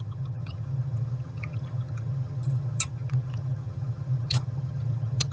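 Wet mouth sounds of a hard lollipop being sucked, with a few sharp clicks of the candy against the teeth, over a steady low hum that is the loudest thing throughout.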